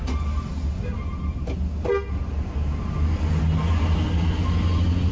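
Hino RM 280 coach's diesel engine running low and steady, heard from inside the cabin, building a little as the bus pulls away. A short horn toot comes about two seconds in, and a faint beep repeats about once a second.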